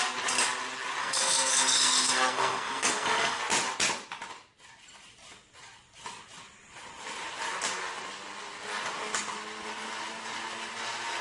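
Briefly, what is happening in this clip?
Fairyweight gyroscopic walking robot: its large vertical spinner weapon whines as it spins up and winds down several times, its pitch rising and falling. Clicks and clattering knocks come as the tilting spinner makes the small robot lurch across the concrete floor.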